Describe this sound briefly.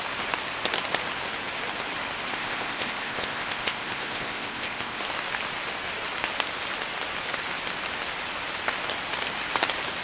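Steady light rain, a drizzle: an even hiss of falling rain with scattered sharp taps of single drops landing close by.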